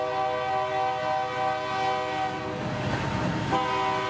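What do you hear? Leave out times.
Multi-chime air horn of a Union Pacific diesel freight locomotive blowing a series of long blasts with short breaks as the train approaches and passes.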